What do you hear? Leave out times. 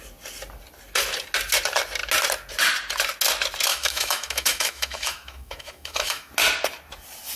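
Plastic and metal clicking and rattling as CDs and a Sony XA-250 compact disc magazine are handled and the magazine is slid into a Sony 10-disc car CD changer.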